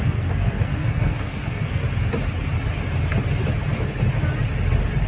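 A car's engine and cabin noise, heard from inside the car while it drives slowly along a rough dirt track: a steady low hum with a couple of faint knocks.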